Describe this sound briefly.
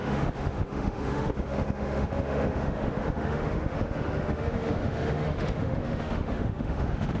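Yamaha motorcycle engine running at road speed under heavy wind buffeting on the microphone. The engine note rises and falls again and again with the throttle through the bends.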